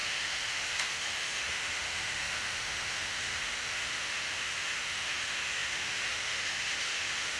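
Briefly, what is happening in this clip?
Several battery-powered Tomy Plarail toy trains running on plastic track: a steady high whirring of their small motors and gears, with wheels rattling over the rail joints. A few faint clicks sound along the way.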